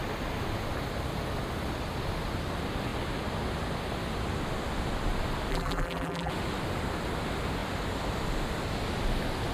八卦力吊橋, Nanzhuang Township - Walking on the suspension bridge
Walking on the suspension bridge, Cicadas, Insects, The sound of birds, stream sound, Binaural recordings, Sony PCM D100+ Soundman OKM II